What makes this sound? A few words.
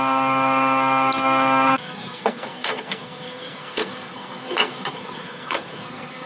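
nail gun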